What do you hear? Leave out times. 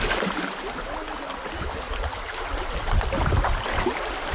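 Swift, high river water rushing and rippling around a kayak, with the splashes of paddle strokes.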